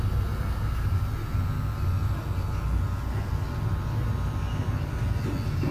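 Cordless hair clipper buzzing steadily as it cuts hair at the nape, its adjustable blade lever set to the closest cutting position for the fade.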